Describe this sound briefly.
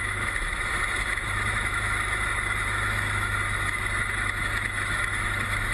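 Quarter midget race car's small engine running steadily at lapping speed, heard from a camera mounted on the car, with little change in pitch or loudness.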